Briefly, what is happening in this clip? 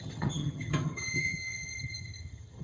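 Intermittent high squeaks and squeals with knocks and clatter from a hand-hauled wooden ferry platform being pulled across the river by its steel cable and chain: the cable pulley and chain squeak while the wooden deck knocks against the boardwalk.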